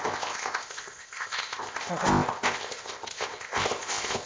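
Foil helium balloon crinkling and rustling in irregular crackles as it is squeezed in someone's arms while helium is drawn from its neck.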